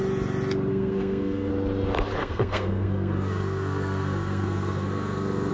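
Cordless handheld paint sprayer's small built-in compressor running with a steady hum while spraying a coating. The airflow hiss drops away about half a second in and returns after a couple of seconds, with two short clicks about half a second apart in the middle.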